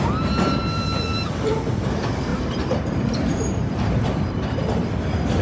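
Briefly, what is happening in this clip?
New York City subway trains rolling through an elevated terminal, with a steady rumble and clatter of wheels on the rails.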